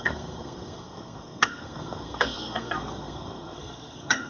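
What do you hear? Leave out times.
Metal chains of playground swings clicking at uneven moments as two swings go back and forth, over a steady high drone of insects.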